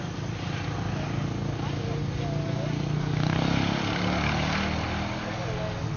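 A low engine drone from a passing motor, swelling to its loudest about halfway through and then easing off.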